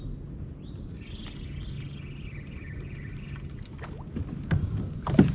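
Fishing kayak moving along the river: water washing along the hull with a faint steady hum, and a few sharp knocks about a second before the end.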